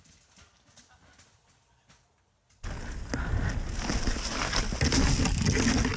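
A quiet trailside stretch with faint ticks, then, about three seconds in, a loud rush and irregular clatter of a Specialized Stumpjumper full-suspension mountain bike riding a rough dirt trail, heard through the rider's action camera.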